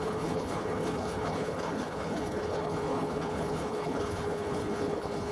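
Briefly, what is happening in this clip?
Train ride on a Plymouth switcher and caboose moving slowly along the track: a steady running noise with a held whine that drifts slightly in pitch, and wheel and rail noise beneath it.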